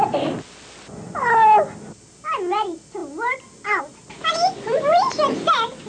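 Sped-up, high-pitched chipmunk voices talking in short, gliding phrases, with a brief pause about a second in.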